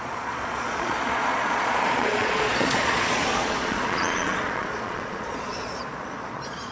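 A car driving past: its road noise swells to a peak about three seconds in and then fades away, with a brief sharp click near the loudest point.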